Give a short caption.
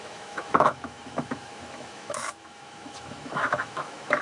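Irregular knocks and clinks of steel square tubing and hand tools being handled while fitting frame tubes, some sharp and loud, over a steady faint hum.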